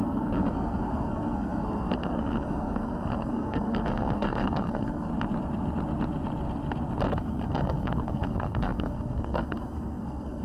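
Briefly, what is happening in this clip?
Steady rumble of wind and tyre noise on a bicycle-mounted camera during a road ride among car traffic, with scattered rattling clicks as the bike goes over bumps.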